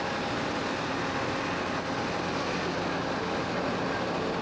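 A large ferry's engines and deck machinery running with a steady low hum and rumble.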